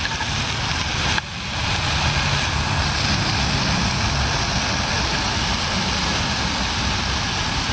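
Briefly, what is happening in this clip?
Bacon sizzling in a frying pan on a portable gas stove, a steady hiss of frying fat.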